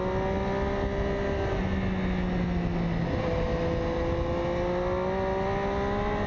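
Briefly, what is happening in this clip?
Ducati Diavel's V-twin engine, heard from a camera mounted on the bike, pulling through a series of bends with wind rush.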